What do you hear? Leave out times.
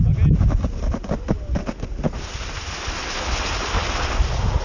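Wind rumbling on the microphone of a sledge sliding slowly over snow.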